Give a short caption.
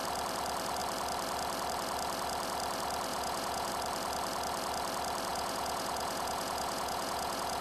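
A steady mechanical hum with a fast, even pulse, like a running motor or engine, unchanging throughout.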